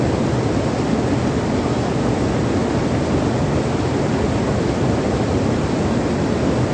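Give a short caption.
Water rushing over small rocky cascades into a shallow stream pool: a steady, even roar of falling and churning water.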